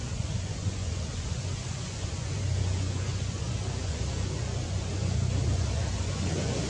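Steady rushing outdoor background noise with a low rumble, swelling slightly a couple of times; no distinct animal calls.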